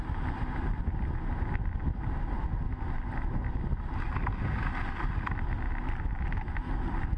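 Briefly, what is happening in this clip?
Steady rumble of wind on the microphone and road noise from a moving bicycle, with car traffic running alongside.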